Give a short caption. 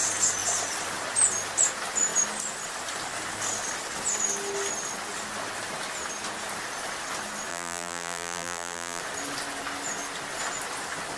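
Steady rain falling, with a hummingbird's high, thin chirps in short runs.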